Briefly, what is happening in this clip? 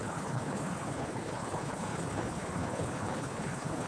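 The Hozu River flowing steadily, a continuous even wash of water. Cicadas buzz over it in a steady high drone.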